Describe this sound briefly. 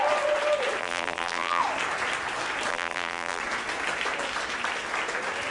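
Audience applauding.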